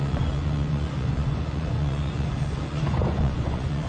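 Steady low rumble of road traffic, with a few faint, sharp fireworks pops a little past the middle.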